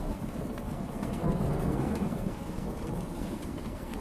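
Steady background noise: a low rumble under a rushing hiss that swells midway, with scattered faint ticks.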